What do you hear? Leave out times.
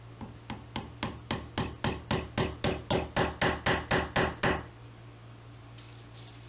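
Upholstery tack hammer driving tacks through webbing into an oak chair seat rail. A single tap comes first.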